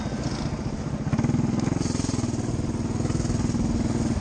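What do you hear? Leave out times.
Coleman BT200X mini bike's small single-cylinder four-stroke engine running as it is ridden over a rough dirt trail. The engine note rises and falls with the throttle, with another mini bike's engine running just ahead.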